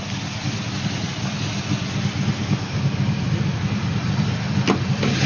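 SS wagon's V8 engine idling steadily, growing a little louder toward the end, with a single click shortly before the end.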